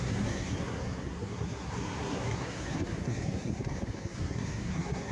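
Small sea waves breaking and washing up the shore in a steady wash, with wind buffeting the microphone and adding a low rumble.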